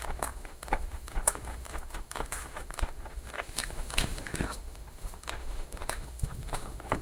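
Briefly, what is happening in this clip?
Close-miked eating: a person chewing and biting into curried chicken and fufu, with wet smacking and squelching of fingers in the thick curry gravy, many small irregular clicks throughout.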